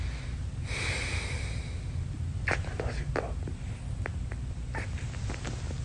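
A man kissing a small dog up close: a soft breathy sound about a second in, then a string of short, light kissing smacks, over a low steady rumble.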